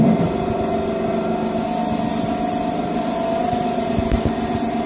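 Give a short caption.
Niro-Tech WR-130 stainless-steel meat grinder's 9 kW three-phase electric motor running, a steady hum.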